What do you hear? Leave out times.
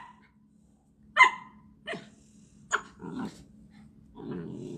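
Puppy barking.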